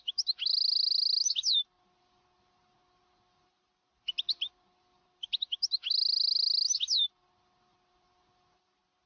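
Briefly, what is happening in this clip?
Small songbird singing in separate phrases.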